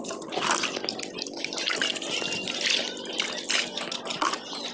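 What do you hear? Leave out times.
Shallow water splashing and wet mud squelching as bare feet and hands work over a tidal mudflat to pick up shellfish, with a few sharp clicks.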